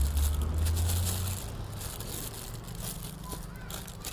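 Plastic bag crinkling and crackling as it is pulled open by hand. A low rumble runs underneath for the first second and a half, then stops.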